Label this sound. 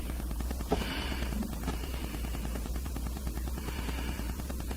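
room tone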